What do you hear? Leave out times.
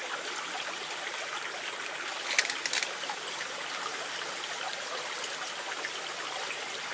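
Shallow stream trickling steadily over rocks.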